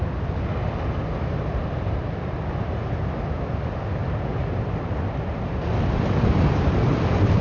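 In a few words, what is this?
sea waves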